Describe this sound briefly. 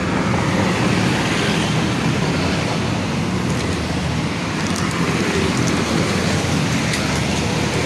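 Motorbike engine running steadily at low speed close by, with road traffic going past.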